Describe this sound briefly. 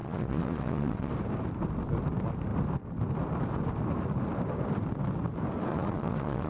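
High wind buffeting the plastic-wrapped camcorder's microphone: a loud, steady rumble with storm surf breaking on the rocks underneath.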